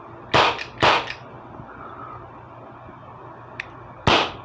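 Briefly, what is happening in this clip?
Crosman Vigilante CO2 revolver firing four sharp shots on a freshly fitted, fully charged CO2 cartridge, two of them close together, with a couple of fainter clicks in between.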